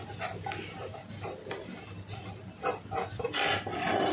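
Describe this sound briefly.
Spatula scraping cooked masala out of a pan into a pressure cooker: faint, irregular scrapes with a few light knocks of metal cookware.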